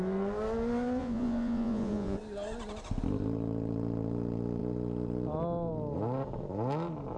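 Honda CBR600RR's inline-four engine through a loud Yoshimura exhaust: revs climbing and easing off slowly, then settling to a steady idle about two and a half seconds in, with three quick throttle blips near the end.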